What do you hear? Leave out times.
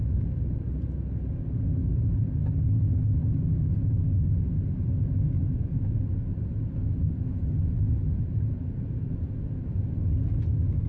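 A car driving along: a steady low rumble of engine and tyres on the road, swelling and easing a little.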